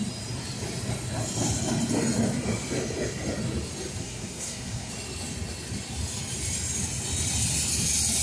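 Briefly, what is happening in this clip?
Freight train of covered hopper cars rolling past at close range: a steady rumble and clatter of steel wheels on the rails.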